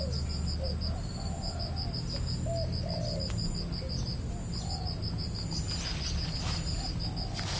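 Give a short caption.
Insect chirping in a fast, even pulsed trill that keeps going throughout.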